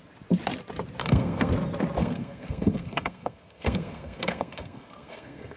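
A blue catfish flopping against a carpeted boat deck while pinned under a shoe: a string of irregular thumps and slaps, the loudest about a second in.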